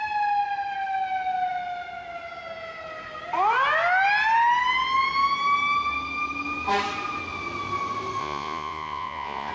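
Fire truck siren winding down, then spun back up about three seconds in, its pitch rising and then slowly falling again. A short horn blast comes about six and a half seconds in, over the low rumble of the trucks' engines pulling out.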